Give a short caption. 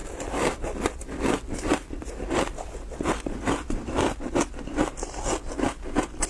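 Close-miked crunching and chewing of frozen shaved-ice blocks, a dense, continuous run of crisp crackles as the ice breaks up in the mouth.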